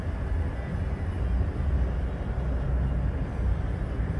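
Steady low rumble of idling diesel semi-truck engines.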